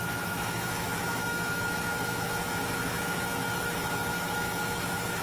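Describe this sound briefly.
AccTek AKM1325 CNC router's spindle running with a steady high whine and a low hum while its bit cuts a wood board.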